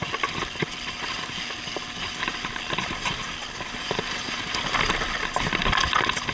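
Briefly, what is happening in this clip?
Mountain bike descending a loose gravel and rock trail: tyres crunching over stones and the bike rattling.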